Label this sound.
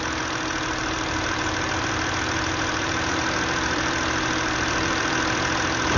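car engine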